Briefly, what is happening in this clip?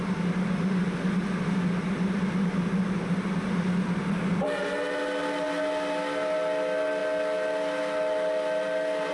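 Passenger cars rolling past on the rails with a steady rumble.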